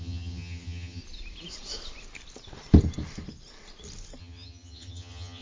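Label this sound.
wind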